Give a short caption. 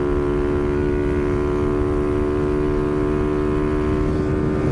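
Motorcycle engine held at steady high revs at speed, its pitch barely changing, with wind noise under it.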